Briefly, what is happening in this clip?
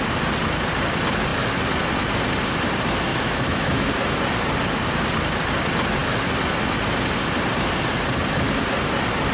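Steady city street traffic noise: an even low rumble of road vehicles, with no distinct passes, horns or other sudden sounds.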